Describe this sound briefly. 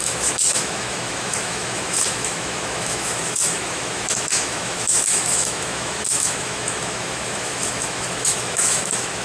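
Box cutter blade slicing through packing tape and cardboard along the edge of a shipping box: short, sharp scratchy cuts at irregular intervals, often several in quick succession.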